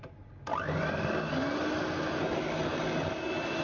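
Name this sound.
hand mixer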